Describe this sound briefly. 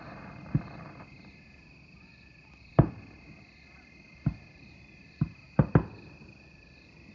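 Aerial fireworks shells bursting: a string of sharp bangs at irregular intervals, about two dozen, some coming in quick clusters of two to four. Under them runs a steady high chirring of night insects.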